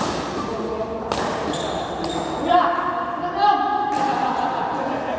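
Badminton rally: several sharp racket strikes on the shuttlecock, echoing in a large hall, with players and onlookers shouting and talking over them, loudest about two and a half and three and a half seconds in.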